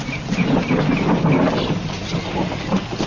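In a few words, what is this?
footsteps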